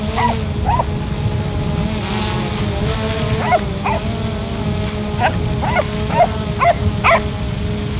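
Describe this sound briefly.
A small drone's rotors humming steadily.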